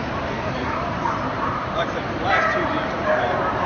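A dog's short high calls over the steady chatter of a crowd, the loudest calls coming about two and a half seconds in and again near the end.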